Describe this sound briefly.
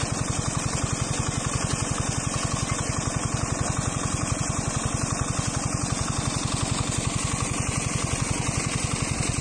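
Small single-cylinder diesel engine running steadily at an even, fast firing beat, driving a centrifugal water pump whose outlet gushes a heavy jet of water splashing into the pond.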